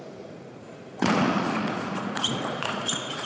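Table tennis ball being played in a short rally: a sharp click about a second in, the loudest, then a few lighter clicks as the ball strikes paddles and the table, echoing slightly in a large hall.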